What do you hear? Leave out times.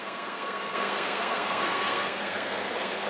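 Gelato batch freezer running, a steady mechanical noise, as freshly churned gelato is extruded from its spout into a steel pan.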